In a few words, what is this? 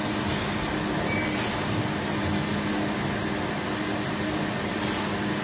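lathe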